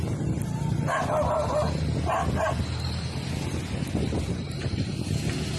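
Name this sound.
dog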